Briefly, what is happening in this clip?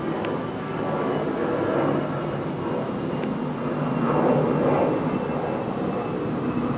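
Jet airliner passing overhead.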